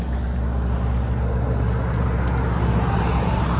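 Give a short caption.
Road traffic noise.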